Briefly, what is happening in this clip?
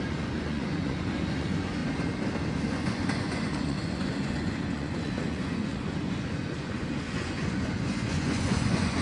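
Intermodal freight train's cars rolling past at track speed.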